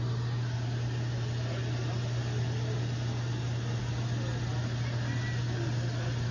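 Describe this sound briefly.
A steady low mechanical hum that does not change, with faint crowd voices behind it.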